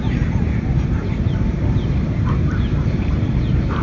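Outdoor ambience: a steady low rumble of wind on the microphone, with scattered short, faint high chirps.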